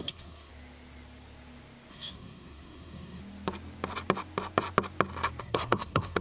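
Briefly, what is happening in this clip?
Metal screwdriver tip tapping and scraping against the surface while stirring a drop of stop-leak sealant: runs of quick sharp clicks in several bursts, with short pauses between.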